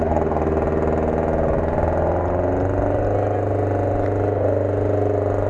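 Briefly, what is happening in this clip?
UAZ-469 jeep's engine running hard at steady high revs under load as it spins its wheels in deep mud.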